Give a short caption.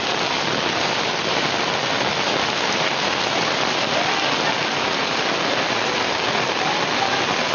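Heavy rain pouring steadily onto a flooded street, an even hiss of rain on water.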